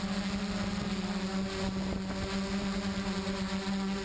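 Xaircraft X650 quadcopter's electric motors and propellers running with a steady, unchanging hum, with wind noise on the microphone.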